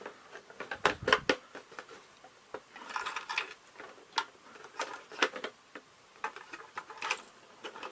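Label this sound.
plastic toy parts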